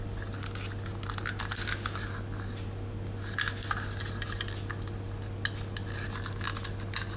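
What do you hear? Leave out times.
Macro extension tubes for a Canon EOS mount being twisted and worked apart by hand: scattered clicks and scrapes of the bayonet mounts.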